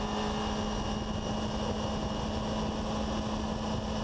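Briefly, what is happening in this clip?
VW Fun Cup race car's engine heard from inside the cockpit at racing speed, with wind and road noise. The note holds steady at high revs.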